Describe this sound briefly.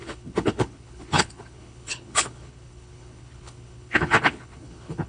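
Irregular knocks, clicks and clatter of 2x4 pieces, bar clamps and a metal square being handled and set down on a steel-topped workbench.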